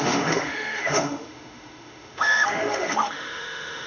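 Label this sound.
stepper motor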